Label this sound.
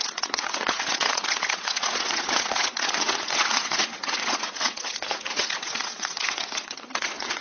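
plastic packet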